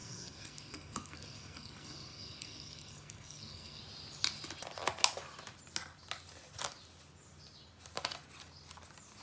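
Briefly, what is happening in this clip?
A metal fork clicking and scraping against a ceramic salad bowl, scattered sharp clicks over quiet room tone.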